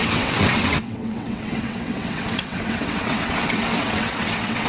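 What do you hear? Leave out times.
Plarail Advance motorized toy Shinkansen trains running on plastic track: a dense, rain-like rattle of motors and wheels on the plastic rails.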